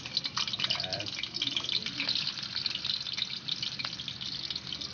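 Bitter melon slices frying in hot oil in a wok: a steady crackling sizzle.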